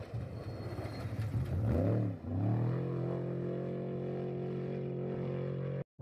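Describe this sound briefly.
Off-road race vehicles' engines revving hard as they pass one after another.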